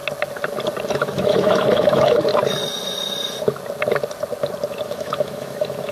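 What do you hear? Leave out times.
Underwater sound of a scuba diver's regulator: three rushes of exhaled air bubbles.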